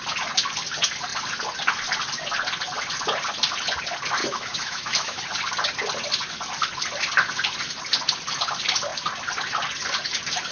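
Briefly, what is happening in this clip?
Water dripping and trickling inside a cave.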